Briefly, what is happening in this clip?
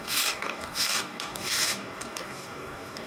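Flat reed lashing being pulled through a basket's rim and weave, giving dry scraping and rubbing strokes.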